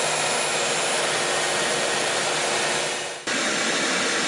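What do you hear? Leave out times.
Router motor on a CNC machine running steadily at speed, with a drill bit cutting into a polystyrene foam block; a steady hiss with a faint high whine.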